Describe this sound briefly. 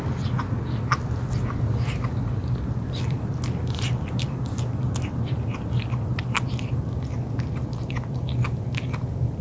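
Kittens chewing crunchy food scraps off the pavement: many short, irregular crunching clicks over a steady low hum.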